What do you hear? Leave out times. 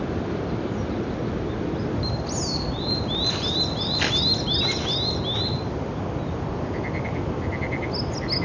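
Small birds calling over a steady low background of outdoor noise.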